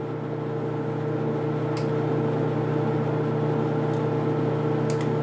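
Steady mechanical hum with a constant tone. A couple of faint clicks come through about one and a half seconds in and again about four and a half seconds in.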